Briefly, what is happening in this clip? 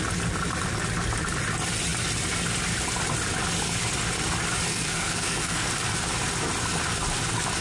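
Chopped garlic sizzling loudly in hot oil in a nonstick wok as it is stirred with a wooden spatula.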